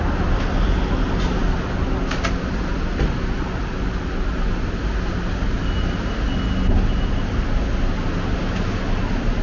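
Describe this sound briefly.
Steady low rumble of city street traffic, with a faint engine hum and a few light clicks, and one sharp knock late on.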